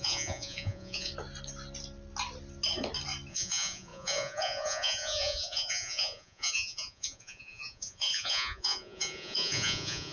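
Metal spoons clinking and scraping on plates as several people eat fried rice, with many short, sharp clicks throughout.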